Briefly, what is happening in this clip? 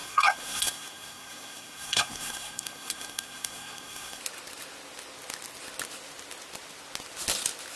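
Small clicks and rustles of copper wires being handled and bent.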